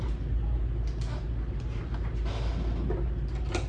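Soft rustling and handling sounds from a cloth being wiped and moved over the table, with a sharp little click near the end, over a steady low hum.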